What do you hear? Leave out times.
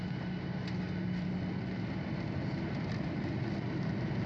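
Jet airliner cabin noise over the wing: steady engine whine and rushing air on final approach.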